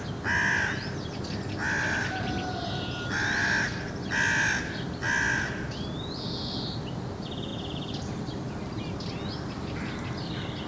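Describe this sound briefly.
Crow cawing repeatedly.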